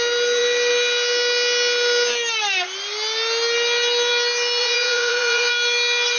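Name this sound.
rotary tool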